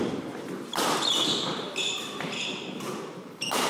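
Badminton shuttlecock struck hard by rackets twice, about half a second in and near the end, each hit ringing out in the hall. Short high squeaks of court shoes on the wooden floor come between the hits.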